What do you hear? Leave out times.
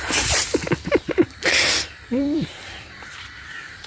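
Close rough play with a German Shepherd.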